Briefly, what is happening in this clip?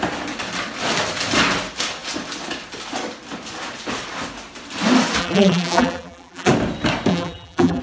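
Handling noise as metal ceiling fan blades are worked out of their cardboard box: cardboard and plastic wrap rustling, with metallic clinks and knocks.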